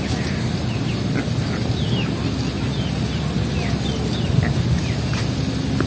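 Small birds chirping now and then, each call a short falling note, over a low steady background rumble.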